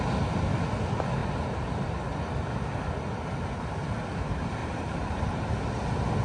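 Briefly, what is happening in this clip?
Wind rumbling steadily on the microphone over the wash of surf breaking on a rocky shore.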